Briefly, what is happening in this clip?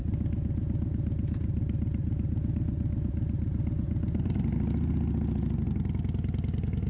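Harley-Davidson Fat Bob V-twin with a KessTech ESM3 exhaust idling steadily.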